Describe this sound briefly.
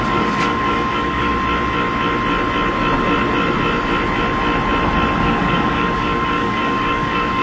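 Small electric motor under a wooden plate turning four magnets to drive a metal spinning top: a steady mechanical whine with a regular pulsing.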